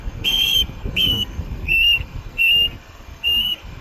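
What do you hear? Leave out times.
Ospreys calling.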